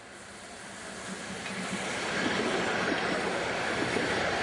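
A Tatra streetcar approaching and passing close by, its wheels rumbling and clattering over the rails. It grows steadily louder and is loudest over the second half.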